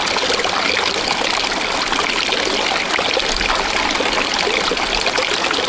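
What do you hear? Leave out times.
Close-up of a small stream of river water trickling and splashing over rock into a narrow channel: a dense, steady splashing.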